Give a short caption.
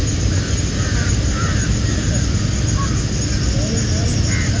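Evening outdoor ambience: a steady high-pitched insect trill, with short bird chirps scattered through it, over a steady low rumble.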